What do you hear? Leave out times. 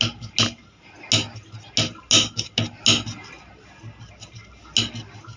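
A knife cutting rows of slits through thin, oiled parotta dough, its blade striking and scraping the board beneath, to shape the parotta.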